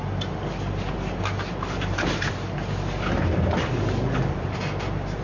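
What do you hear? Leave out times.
Hands handling and setting down craft tools.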